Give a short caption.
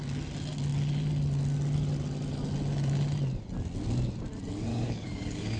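Modified pulling tractor's engine idling with a steady low drone.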